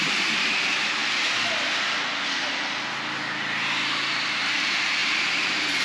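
Several radio-controlled cars racing off together, their motors whining steadily with a loud rushing noise, echoing under a concrete parking-garage deck.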